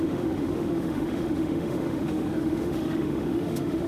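Steady cabin noise inside a Boeing 737-800 in descent: the drone of its CFM56-7B engines and the rush of air, with a strong low hum.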